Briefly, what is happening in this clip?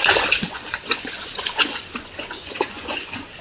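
Dogs playing in a shallow stream.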